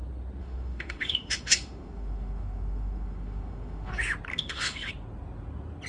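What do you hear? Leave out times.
Young male budgerigar chirping and chattering in short bursts.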